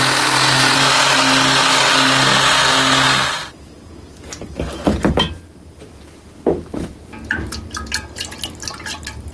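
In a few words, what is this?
sander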